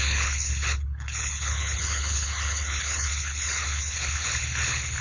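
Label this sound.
spray can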